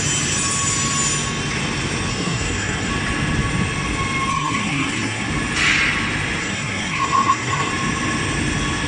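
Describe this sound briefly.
Steady factory machinery noise.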